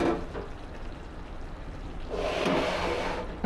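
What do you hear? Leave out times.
Kitchen cookware being handled: about ten scattered knocks and clatters of metal pots and utensils, among them a pressure cooker pot being set down on the counter beside the gas stove.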